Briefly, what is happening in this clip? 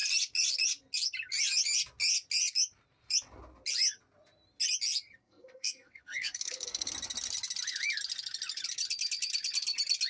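A flock of Fischer's lovebirds chattering: rapid, shrill chirps and trills coming in bursts with short pauses between them.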